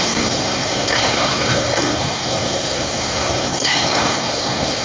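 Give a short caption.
Hot cooking oil sizzling under french fries draining in a wire mesh skimmer over the pan.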